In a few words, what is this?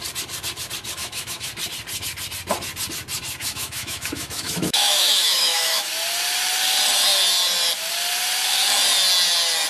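angle grinder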